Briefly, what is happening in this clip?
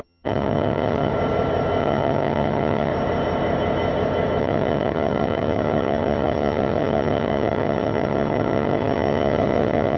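An electric multiple unit runs loudly at the platform.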